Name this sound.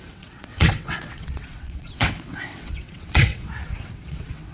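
pickaxe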